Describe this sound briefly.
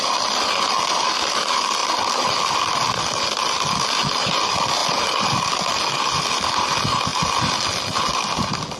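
Hand-cranked coffee grinder grinding coffee beans.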